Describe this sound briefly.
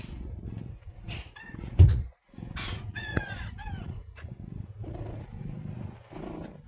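Mother cat purring steadily while nursing newborn kittens.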